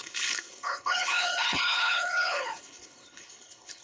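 A couple of brisk strokes of a plastic grooming brush through a horse's mane, then about a second in a rooster crows once, a single call of under two seconds that rises at the start, holds and falls away at the end.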